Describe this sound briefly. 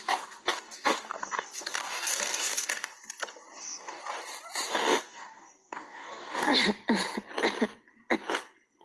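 Refrozen ice coated in matcha powder being bitten and chewed close to a clip-on microphone.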